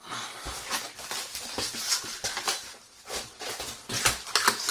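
Rustling and irregular knocks of packaging being handled and pulled open to unpack an item from a box.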